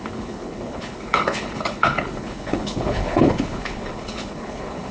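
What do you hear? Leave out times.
Crockery and cutlery clinking as plates are stacked and set down on a table.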